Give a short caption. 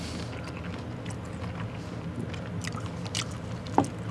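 A man chewing raw lemon pieces close to the microphone: many small wet clicks and crunches from his mouth.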